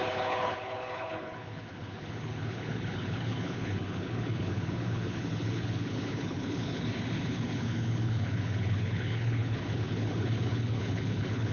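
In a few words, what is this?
freight train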